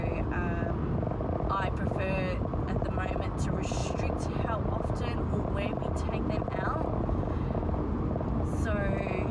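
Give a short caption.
A woman talking over the steady engine and road noise of a moving car, heard inside the cabin.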